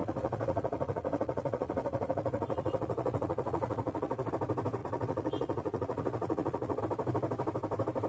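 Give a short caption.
Top-load washing machine running with a loud, steady mechanical drone: the abnormal noise of a faulty machine.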